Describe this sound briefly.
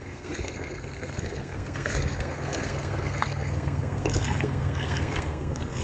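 Wind buffeting the microphone over shallow water lapping.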